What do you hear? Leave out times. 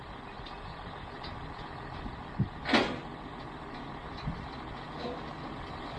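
A John Deere tractor's diesel engine runs while it moves a grain auger into place.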